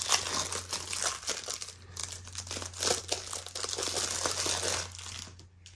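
Crinkling and rustling of plastic wrapping as a pack of energy cards is handled and unwrapped, a dense crackle of small ticks that stops near the end.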